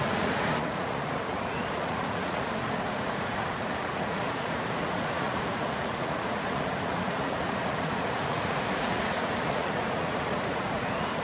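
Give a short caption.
Ocean surf breaking and washing in, a steady rush of noise, with wind on the microphone.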